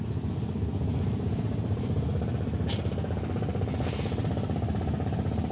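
A steady low engine rumble with a fast, even pulsing. A single click comes about three seconds in, and a short rustle about a second later.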